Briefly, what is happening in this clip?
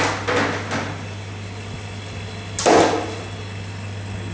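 OSIRIS AO1 portable mortuary refrigeration unit running, its compressor giving a steady low hum. A few scattered knocks break in.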